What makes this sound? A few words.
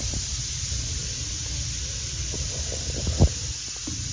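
hiss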